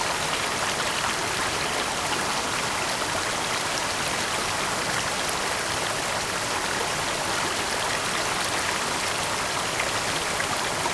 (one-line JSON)
{"title": "nasino, pennavaire, water sounds", "date": "2009-07-27 13:39:00", "description": "different water sounds of the river pennavaire\nsoundmap international: social ambiences/ listen to the people in & outdoor topographic field recordings", "latitude": "44.11", "longitude": "8.03", "altitude": "487", "timezone": "Europe/Berlin"}